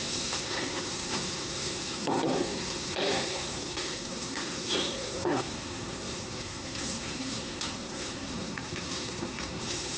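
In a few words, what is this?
griddle sizzle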